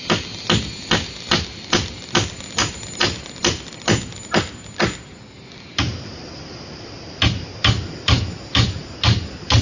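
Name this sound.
chopping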